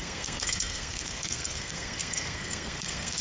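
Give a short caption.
Light clinking and clicking of fishing tackle being handled while the line is worked free of a landed corvina.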